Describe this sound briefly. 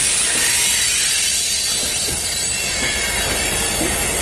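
Loaded coal hopper cars of a freight train rolling past: a steady rush and hiss of steel wheels on rail, with clicks as the wheels cross rail joints and a thin wheel squeal now and then.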